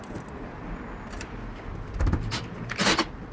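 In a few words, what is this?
cordless drill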